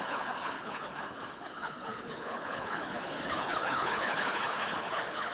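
Studio audience laughing, a dense, steady mass of many voices that eases slightly about two seconds in and then swells again.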